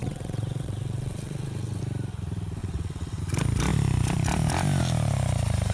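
The air-cooled single-cylinder four-stroke engine of a Coolster 125cc pit bike running as it is ridden. It gets louder about three and a half seconds in as the bike comes close, with a few clattery knocks, and then its pitch drops.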